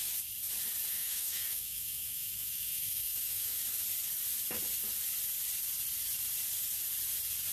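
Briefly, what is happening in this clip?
Neiko 31207A mini HVLP gravity-feed spray gun hissing steadily as it sprays base coat in passes.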